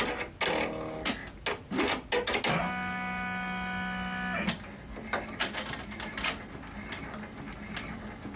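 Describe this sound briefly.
Multi-needle embroidery machine. First come scattered clicks and knocks as the hoop is fitted back on.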